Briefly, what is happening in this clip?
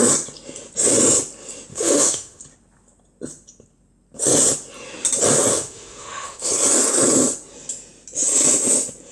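A child slurping jjamppong noodles off chopsticks.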